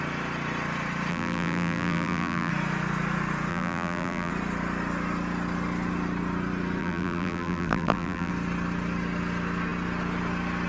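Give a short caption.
Pressure washer running with a rotary surface cleaner spraying water onto concrete: a steady engine drone under an even hiss of water.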